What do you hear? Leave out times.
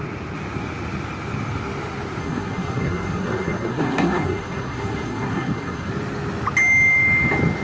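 Heavy diesel construction machinery running steadily.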